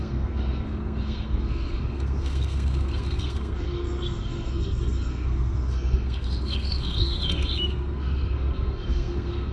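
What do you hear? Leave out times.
Small birds chirping: short, scattered chirps and brief trills throughout, over a steady low rumble.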